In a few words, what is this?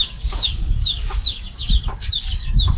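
chicken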